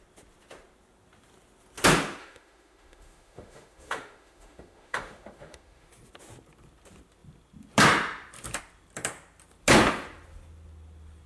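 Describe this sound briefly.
Irregular knocks and bangs of work on an old kitchen countertop being torn out, with three loud bangs standing out among smaller knocks. A low steady hum sets in after the last bang.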